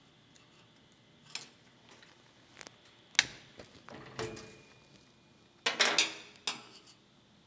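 Scattered metallic clicks, taps and knocks of small parts as the IBM Selectric III's bell assembly is worked loose by hand, with a short faint ringing tone midway.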